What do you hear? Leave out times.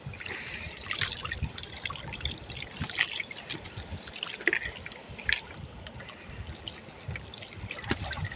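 Water trickling and dripping, with many small irregular splashes and knocks.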